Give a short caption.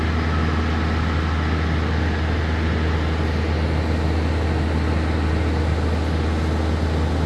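Steady drone of a Cessna 172N's four-cylinder Lycoming engine and propeller in flight, heard inside the cabin.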